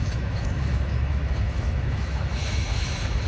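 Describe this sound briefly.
Small metal parts, a steel bracket and washer on a brake cable, handled by hand.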